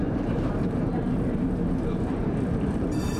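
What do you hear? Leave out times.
1947 PCC streetcar running along its tracks, heard from the cab: a steady rumble of the traction motors and the wheels on the rails.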